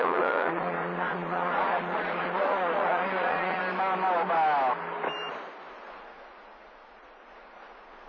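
CB radio receiving a skip transmission: a voice comes through static with a steady low hum and cuts off about five seconds in with a brief high tone, leaving only the receiver's steady band hiss.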